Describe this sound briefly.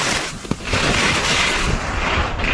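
Skis scraping and chattering over hard, wind-textured snow, with a crackly hiss.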